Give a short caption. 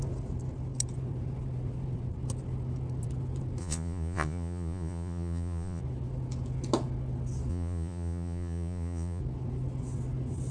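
Scattered small clicks and taps of a screwdriver, screws and brass parts as a clock movement is put back together, over a steady low hum.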